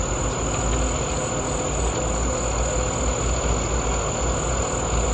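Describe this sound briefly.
Insects trilling in one unbroken, high-pitched tone, with a low rumble underneath.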